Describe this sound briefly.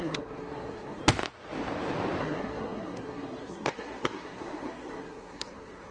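Aerial fireworks display: about a dozen sharp bangs of shells bursting at uneven intervals over a continuous rumble of other bursts.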